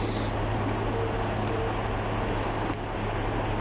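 Snowblower and the dump truck it is loading, their diesel engines running steadily: a low drone under a broad rushing noise. A short hiss comes right at the start, and a single sharp click about three seconds in.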